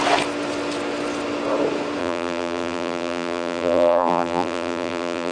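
Kitten mewing, a faint cry near two seconds in and a clearer one about four seconds in, over a steady low hum.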